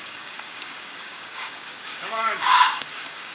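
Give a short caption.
A climber breathing hard under strain: forceful exhales.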